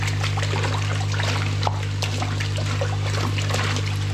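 Water splashing and trickling in a plastic tub as gloved hands grab live trout out of it, with many short irregular splashes. A steady low hum runs underneath throughout.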